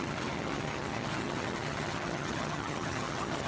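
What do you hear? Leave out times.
Steady rush of a nearby stream flowing over rocks, an even hiss of running water.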